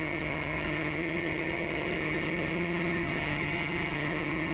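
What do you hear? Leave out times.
Open-cockpit vintage race car's engine heard from the cockpit, running steadily under load.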